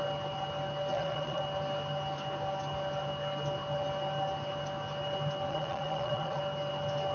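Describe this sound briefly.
Steady electrical hum made of several fixed tones, picked up through a video-call microphone, with faint scattered ticks.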